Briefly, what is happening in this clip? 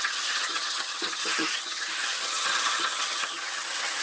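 A few sharp knocks and clicks of handling.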